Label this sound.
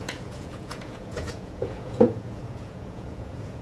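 plastic packaging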